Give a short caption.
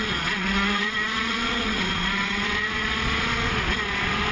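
125 cc two-stroke engine of a KZ shifter kart at racing speed on a lap, heard from onboard. Its pitch climbs under acceleration and falls off for the corners, with three deep drops.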